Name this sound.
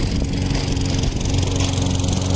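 lawn mower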